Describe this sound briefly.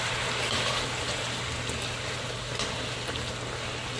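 Granulated sugar pouring in a thin stream onto sliced ginger in a nonstick wok.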